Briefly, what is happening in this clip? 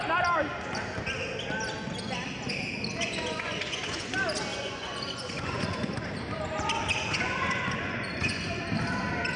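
Basketball being dribbled and bounced on a hardwood gym floor during a game, repeated thuds echoing in the large hall, mixed with indistinct shouts and chatter from players and spectators.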